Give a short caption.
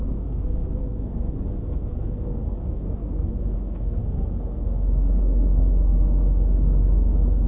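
Mercedes-Benz Actros 1848 truck heard from inside the cab at highway speed.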